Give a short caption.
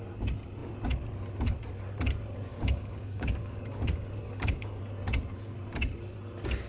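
Cricket bat knocking machine at work.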